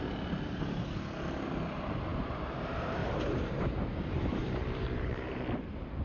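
Wind rushing over the microphone of a bike moving at speed, with a motorcycle engine running close by, strongest from about two to five and a half seconds in, its pitch bending as it goes past.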